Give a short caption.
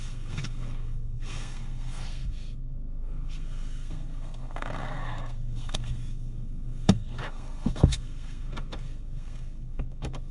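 Mitsubishi Lancer's 1.6-litre 4G18 four-cylinder engine running steadily on the move.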